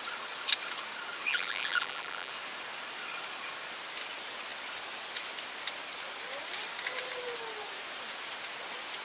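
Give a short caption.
Scattered sharp snips and clicks with light rustling as a new folding bike is unpacked: scissors cutting the packing loose, and foam protectors and cardboard wrapping pulled off the frame.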